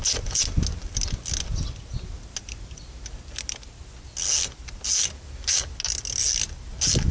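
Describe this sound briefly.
Socket ratchet clicking as the valve cover nuts of a Honda D15 engine are undone.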